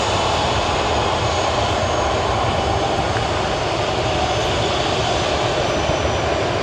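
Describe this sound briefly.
Turbofan engines of a twin-engine Airbus A320-family jet running on the runway: a steady jet roar with a low rumble and whining tones that glide up and down in pitch.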